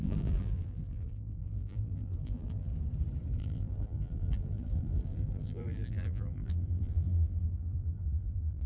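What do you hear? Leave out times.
Steady low rumble inside a car cabin as it drives over a rough dirt track, with strong wind buffeting the car and occasional knocks from the bumps.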